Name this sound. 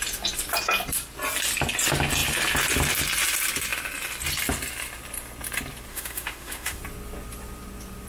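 frying pan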